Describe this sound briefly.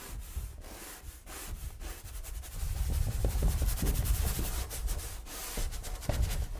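Flat bristle paintbrush scrubbing thick ochre paint onto a paper sheet: a dry, rasping rub in many quick back-and-forth strokes.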